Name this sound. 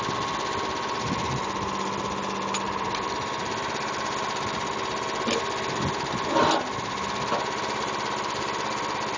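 sawmill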